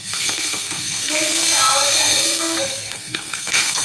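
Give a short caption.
Semolina (rava) sizzling faintly in hot oil in a kadai as it begins to roast.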